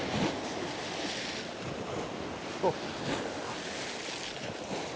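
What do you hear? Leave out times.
Waves from a passing boat's wake washing and breaking against shoreline rocks.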